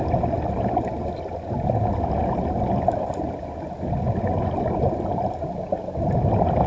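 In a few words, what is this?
air bubbles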